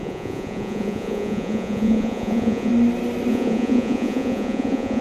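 JR East 211 series electric train accelerating away from the platform: the hum of its traction motors rises steadily in pitch and grows louder over the running noise of the wheels on the rails.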